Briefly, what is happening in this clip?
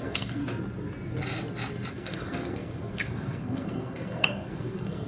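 Shellfish shells being cracked and pulled apart by hand close to the microphone.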